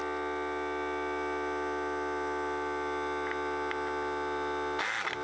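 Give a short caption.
3-gallon oilless pancake air compressor running with a steady, loud hum, cycled on to build pressure while an air impact screwdriver draws air.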